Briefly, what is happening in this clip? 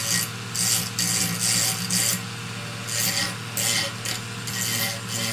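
Flexible-shaft rotary tool running with a steady hum.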